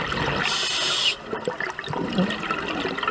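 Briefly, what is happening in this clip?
Scuba diver's regulator breathing, heard underwater.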